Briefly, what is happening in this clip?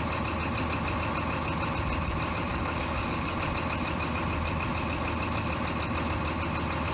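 Scania R420 truck's straight-six diesel running steadily at idle, driving the hydraulics of its truck-mounted loader crane as the boom is folded.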